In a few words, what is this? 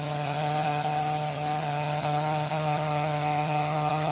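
hedge trimmer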